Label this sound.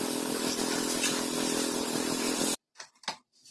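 motorcycle engine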